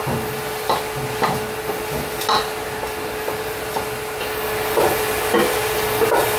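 A spatula tapping and scraping against a bowl and the rim of a stainless steel pot as chopped onions are knocked in: a handful of sharp taps, the loudest about two seconds in. A steady faint hum runs underneath.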